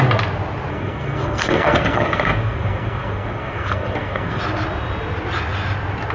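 A blade scraping the skin off a winter melon in short, irregular strokes, with light clicks as pieces of peel drop into a plastic basin.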